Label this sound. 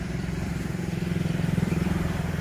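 vehicle engine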